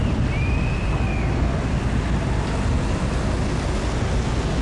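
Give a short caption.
Motorcade vehicles passing close on a wet road.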